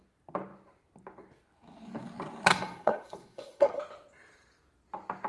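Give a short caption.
Irregular knocks and clatters on a wooden tabletop with metal cutlery clinking, some sharp and loud.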